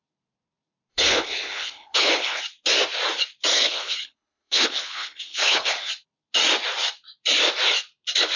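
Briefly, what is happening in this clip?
Small plastic toy shovel digging and scooping damp sand.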